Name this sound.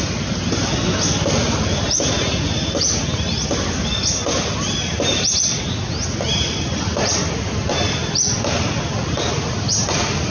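bird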